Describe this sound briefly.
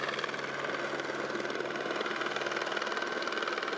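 Helicopter approaching and coming in to land, its rotor and engine running loud and steady throughout.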